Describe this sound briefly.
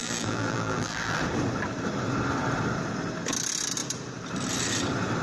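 Horizontal veneer slicer running through its cutting cycle: a steady mechanical clatter.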